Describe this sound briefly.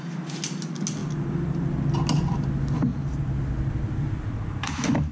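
Metal pliers clicking and clinking against spring hose clamps several times, at irregular intervals, as the clamps on a new radiator hose are pulled into place. A steady low mechanical hum runs underneath.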